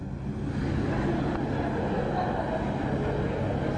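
Indistinct, off-microphone voices blurred by the hall's echo, over a steady low hum.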